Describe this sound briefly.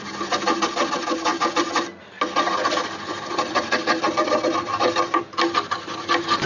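Wire brush scrubbing rust off the tubular frame of an old iron chair in rapid back-and-forth rasping strokes. The scraping stops short for a moment several times.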